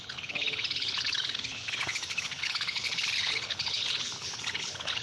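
A flock of caged budgerigars chattering: a dense, continuous high twittering of rapid trilled notes from many birds at once.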